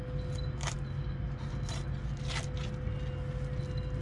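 Fillet knife scraping along a cod's rib bones as the fillet is cut free, a few short scrapes over a steady low engine hum with a constant tone.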